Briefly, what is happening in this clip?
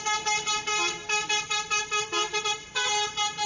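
Telolet: a tourist coach's multi-tone air horn playing a fast, stuttering tune of several notes. The horn fades as the coach pulls away.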